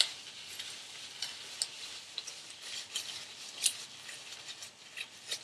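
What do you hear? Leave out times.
Hands working a protein treatment through damp curly hair close to the microphone: a continuous crackling, rubbing rustle full of small clicks.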